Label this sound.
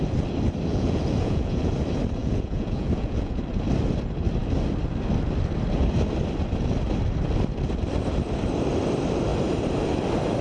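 vehicle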